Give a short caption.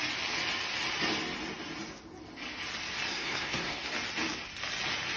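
Water gushing down from the ceiling and splashing onto a flooded floor.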